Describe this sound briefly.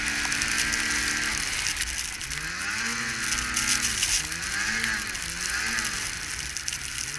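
Ski-Doo snowmobile engine under way.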